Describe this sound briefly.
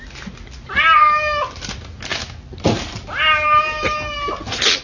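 Cat with its head stuck in a snack bag meowing over and over.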